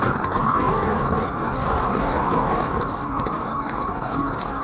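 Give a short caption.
KTM 1050 motorcycle's V-twin engine running under way on a mountain road, its pitch rising and falling with throttle and gear changes.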